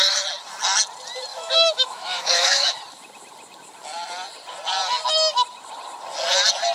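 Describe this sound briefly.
Waterfowl calling.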